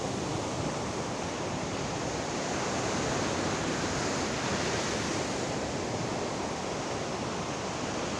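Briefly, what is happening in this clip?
Sea surf breaking and washing up a sandy beach.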